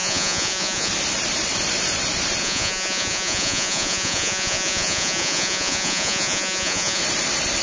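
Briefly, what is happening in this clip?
Turbomeca Palouste gas-turbine air-start unit running with a steady high whine.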